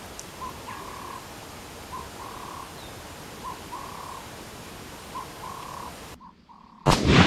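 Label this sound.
rifle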